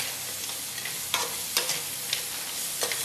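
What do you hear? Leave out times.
Whole small crabs sizzling in hot oil in a wok, a steady hiss throughout.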